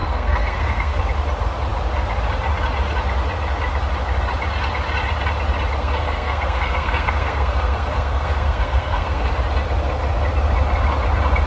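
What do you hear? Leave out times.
Class 46 diesel-electric locomotive 46 034 and its 40-wagon freight train easing away down the Lickey Incline with the wagon brakes pinned down. The locomotive's Sulzer twelve-cylinder engine runs under a heavy low rumble, along with the clatter of the wagons.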